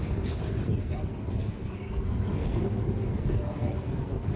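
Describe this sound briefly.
Vehicle engine running steadily with road rumble, heard from inside the vehicle as it takes a hairpin bend, with a low droning tone throughout.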